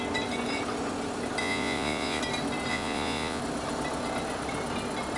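Caterpillar 247B compact track loader's diesel engine running steadily as the machine drives past on its rubber tracks, with intermittent high squeaks from the track undercarriage.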